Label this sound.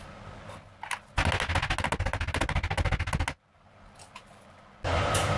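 cake tin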